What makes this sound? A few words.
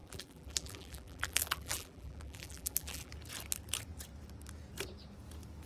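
slime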